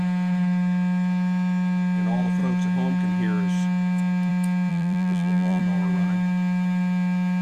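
Pipe King pipe-smoking machine's electric air pump humming steadily as it draws air through a corncob pipe, a loud, even electric buzz.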